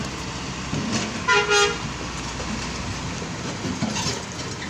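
Truck horn giving a short double toot about one and a half seconds in, over the steady low running of a Hino 500 dump truck's diesel engine as it passes.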